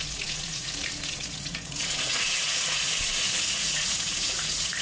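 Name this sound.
frying fish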